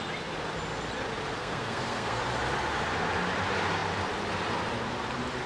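Road traffic at a city intersection: cars passing with engine hum and tyre noise. It swells in the middle and eases off near the end.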